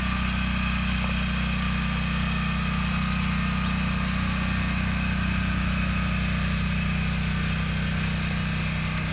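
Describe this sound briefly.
A steady mechanical hum with a fainter high whine above it, unchanging throughout.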